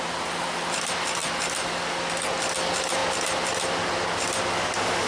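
MBTA commuter train approaching on the rails: a faint, gradually growing rumble with a faint steady tone and a scatter of sharp, high ticks.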